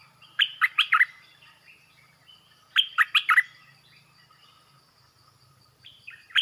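Caged bulbul, the bird Thai keepers call นกดอกแตง, calling loudly in three bursts of about four quick notes each, some three seconds apart. A faint steady insect drone runs underneath.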